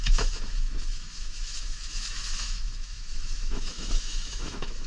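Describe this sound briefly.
Rustling and handling noise from a phone camera being moved about, with scattered clicks and knocks over a steady low rumble.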